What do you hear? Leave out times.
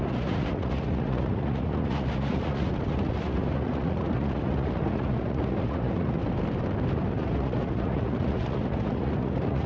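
Steady wind rush buffeting the microphone of a camera mounted outside on the hood of a moving car, mixed with the car's road noise.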